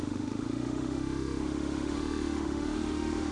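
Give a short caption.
ATV engine running hard as the quad is ridden through snow, a loud steady engine note.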